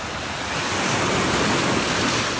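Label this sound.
sea wave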